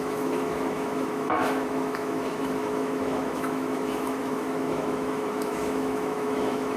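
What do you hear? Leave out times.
A steady mechanical hum, like a small motor or appliance running.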